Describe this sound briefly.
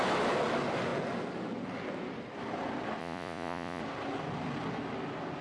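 Fighter jet engines running loudly during carrier landings and launches.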